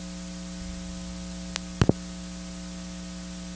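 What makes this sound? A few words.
mains hum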